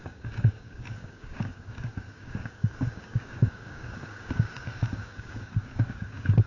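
Footsteps on beach sand, thudding irregularly about once or twice a second, over the wash of surf, with a steady faint high whine throughout.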